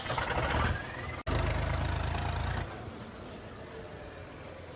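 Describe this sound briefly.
A vehicle engine starting.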